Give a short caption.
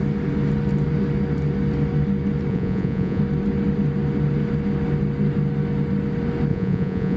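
Steady drone inside the cabin of a Boeing 787-8 airliner taxiing slowly, heard from a window seat over the wing: the jet's engines at idle along with a constant hum from the aircraft's systems.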